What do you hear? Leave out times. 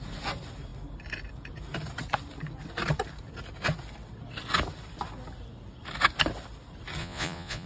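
Hoof knife paring and scraping the sole of a Shire horse's hoof: many short, irregular scraping strokes and clicks.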